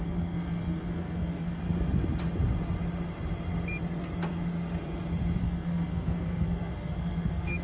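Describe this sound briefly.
Steady low mechanical hum with wind rumbling on the microphone.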